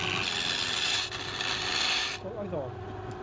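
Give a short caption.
A lathe gouge cutting a spinning wooden vase makes a continuous scraping hiss of wood being shaved.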